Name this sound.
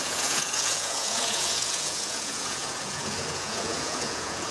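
model train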